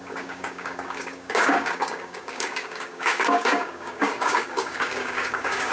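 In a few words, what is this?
plastic bag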